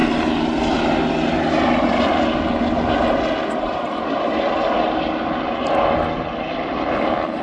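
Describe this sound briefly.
Bell 407 helicopter's turboshaft engine and four-blade main rotor at takeoff power, lifting off and climbing away.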